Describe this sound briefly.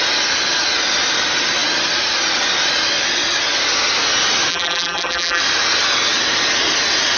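Handheld hair dryer running steadily: a constant rush of blown air with a faint high whine from its motor.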